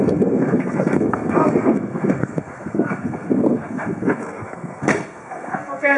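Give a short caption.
Futsal players calling out over the play, with sharp kicks of the ball on artificial turf.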